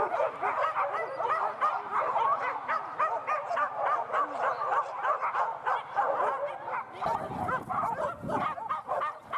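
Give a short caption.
A pack of leashed hunting dogs barking together without pause, worked up during a wild boar hunt.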